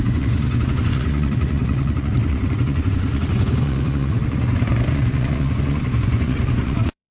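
ATV engine running steadily under way, a low, even drone. The sound cuts out abruptly for a moment near the end.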